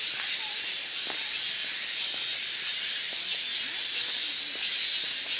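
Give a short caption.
Steady high-pitched insect chorus, typical of cicadas in summer woodland, swelling and fading a little in strength.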